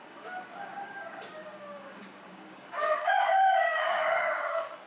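A rooster crowing: one loud drawn-out crow starting suddenly about three seconds in and lasting about two seconds, after a fainter call about half a second in.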